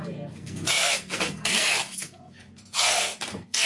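Packing tape being pulled off its roll and pressed onto a cardboard box, in four rasping strips: a long one about a second in, a shorter one just before two seconds, another about three seconds in and a brief one near the end.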